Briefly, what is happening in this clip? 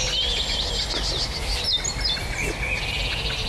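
Woodland birds chirping and calling over a steady low outdoor rumble.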